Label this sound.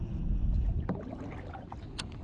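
wind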